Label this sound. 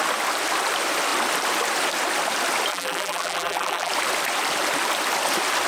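stream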